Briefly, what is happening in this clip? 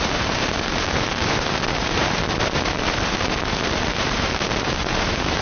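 Steady hiss with faint scattered crackles and clicks, the surface noise of an old film soundtrack over a stretch with no recorded sound.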